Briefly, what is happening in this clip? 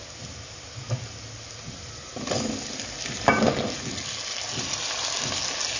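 Chopped onions and carrots frying and sizzling in an aluminium pot, stirred with a wooden spoon in short scraping, knocking strokes.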